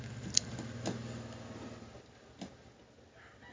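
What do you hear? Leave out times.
A few sharp clicks of metal tweezers against an amplifier circuit board.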